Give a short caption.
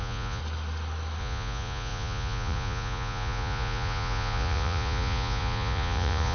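Massey Ferguson 298 tractor's four-cylinder diesel engine running steadily under load as it pulls a chopper through crop stubble.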